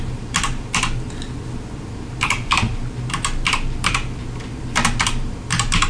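Computer keyboard keys tapped in short, irregular groups of one to three keystrokes, with a faint steady low hum underneath.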